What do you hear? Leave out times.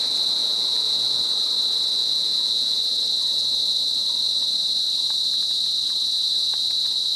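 Insect chorus.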